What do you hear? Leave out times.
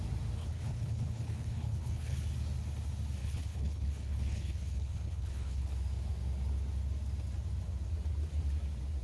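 Maruti Suzuki Gypsy King's engine and road noise heard inside the cabin while driving in rain.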